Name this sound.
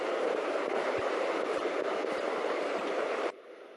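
river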